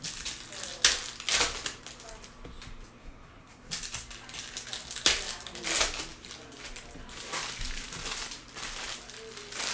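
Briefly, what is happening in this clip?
Clear plastic pack wrappers crinkling as packs of baseball cards are opened, mixed with the rustle and slide of cards being handled, in irregular short crackles.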